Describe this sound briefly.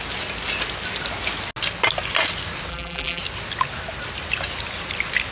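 Catfish being cleaned by hand in a stainless steel pot: scattered clinks and scrapes against the metal, with wet rubbing and handling of the salted fish and water.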